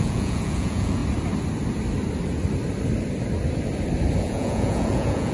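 Surf breaking and washing up a sandy beach, mixed with wind buffeting the microphone as a steady low rumble.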